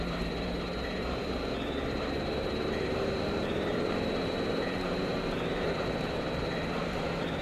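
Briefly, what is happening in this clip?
Engine and road noise inside a moving car's cabin, growing louder as the car picks up speed.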